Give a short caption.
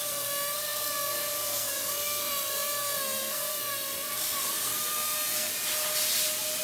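Robot-held orbital sander running on a dark-stained maple panel: a steady high whine whose pitch wavers slightly as the pad works across the surface, over a steady hiss.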